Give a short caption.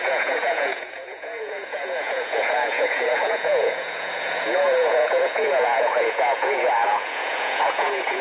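Single-sideband voice on the 80-metre amateur band, received in lower sideband through a software-defined radio. A distant operator talks in a thin, narrow voice over a steady hiss of band noise.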